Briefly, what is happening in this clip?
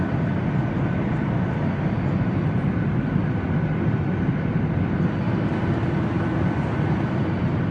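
Steady cabin noise of a jet airliner at cruise: an even roar of engines and airflow, with a thin steady high whine running through it.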